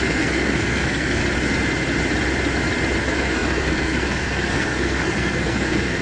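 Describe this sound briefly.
Military helicopter's turbine engines and rotor heard from inside the cabin with the side door open: a loud, steady rumble and rush with a constant high whine.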